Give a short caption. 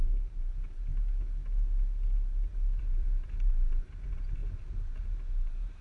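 A jet ski on its trailer being towed, heard from on the jet ski: a steady low rumble of the trailer rolling over tarmac and cobbles.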